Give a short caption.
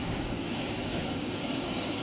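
F-35 fighter's jet engine whining and rushing as the jet taxis past.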